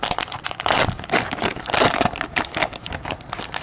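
Baseball cards and their plastic packaging being handled, crinkling and rustling in a dense run of quick crackles.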